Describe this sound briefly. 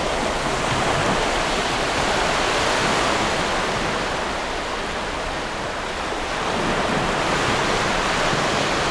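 Continuous rushing water noise like ocean surf, swelling and easing slowly without a break.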